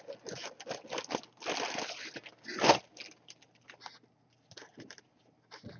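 Clear plastic bag crinkling and rustling as hands turn a basketball jersey over inside it, a dense run of rustles with the loudest about two and a half seconds in, then thinning out.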